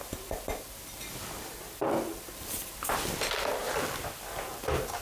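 Glass mixing bowls and kitchen utensils knocking and clinking as a flour mixture is tipped into a bowl of batter: a few small clicks, then two louder knocks about three seconds apart.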